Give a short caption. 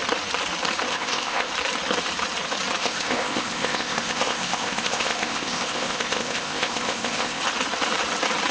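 Steady rain falling on the leaves and flower clusters of garden shrubs: an even hiss of countless small drops.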